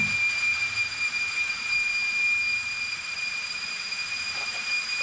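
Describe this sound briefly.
Pressure being vented from a stainless steel brewery tank through a valve.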